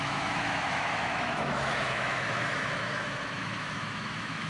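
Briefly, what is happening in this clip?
Diesel engine of a Claas Arion tractor running under load as it pulls a Grimme potato planter, fading as the tractor moves away.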